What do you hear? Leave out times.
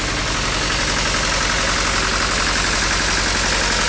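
John Deere diesel engine of an Atlas Copco XAS90 rotary screw air compressor running steadily.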